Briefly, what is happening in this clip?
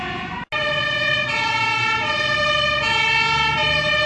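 Dutch fire engines' two-tone sirens alternating steadily between a high and a low note.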